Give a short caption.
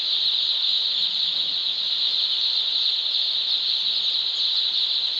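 Thousands of day-old chicks peeping all at once, a dense, steady, high-pitched chorus of cheeps.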